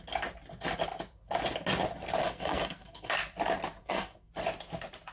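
Irregular clicking and clattering of small craft tools and supplies being rummaged through and handled on a desk.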